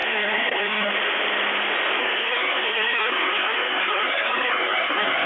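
Heavy rain pouring down, a loud, steady, dense hiss of rain striking the ground and the porch, heard through a doorbell camera's small, thin-sounding microphone.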